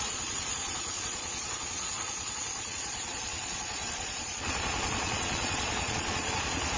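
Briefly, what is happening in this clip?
Large band sawmill running steadily while a palm trunk is sawn lengthwise.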